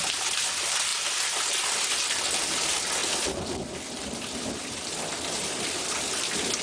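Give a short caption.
Heavy thunderstorm rain pouring steadily.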